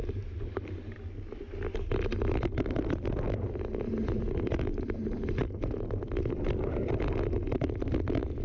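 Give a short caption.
Mountain bike riding down a dirt singletrack: steady wind noise on the camera's microphone over the rumble of the tyres on the ground, with constant irregular rattling and clicking from the bike over rough terrain.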